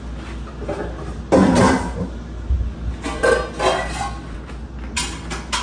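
Metal pots and pans clanking against each other as they are stacked into a plastic storage bin: a series of separate knocks and clinks, the loudest about one and a half seconds in.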